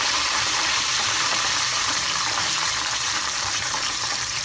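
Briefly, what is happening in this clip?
Breaded fish fillet frying in hot oil in a small frying pan.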